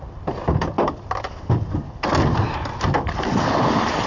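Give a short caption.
A large hooked alligator gar thrashing at the surface beside an aluminum jon boat.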